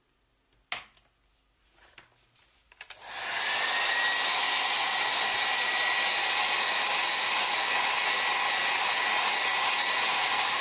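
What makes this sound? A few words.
hair dryer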